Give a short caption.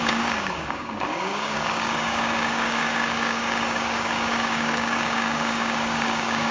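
Electric blender motor running at speed, blending milk and ice cream into a milkshake.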